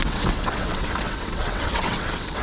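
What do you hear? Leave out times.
Mountain bike riding fast down a loose dirt woodland trail: continuous tyre noise on the dirt with wind rumble on the camera microphone, and frequent clicks and rattles from the bike over bumps and roots.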